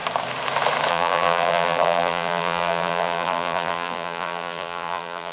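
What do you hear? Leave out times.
A 2009 GMC Sierra 1500 pickup's tyres crunching over loose gravel as it rolls slowly past, with a low engine hum underneath.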